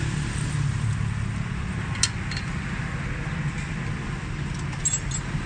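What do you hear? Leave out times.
Scattered light metallic clicks and clinks from hands handling parts at a car alternator and its belt pulley, over a steady low rumble.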